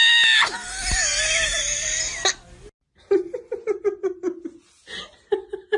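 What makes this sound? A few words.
laughter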